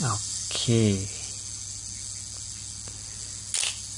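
Shutter of a Pentax MV-1 35 mm film SLR firing: one sharp, loud click near the end.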